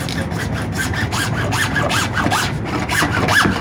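Hand hacksaw cutting through white PVC pipe, in quick, even back-and-forth strokes, several a second, with a short squeak from the blade on the plastic on many strokes.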